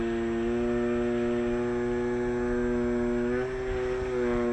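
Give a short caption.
Electric outrunner motor and propeller of an RC Tiger Moth biplane model, heard from its onboard camera in flight: a steady whine whose pitch steps up and down several times with the throttle, over a rush of air.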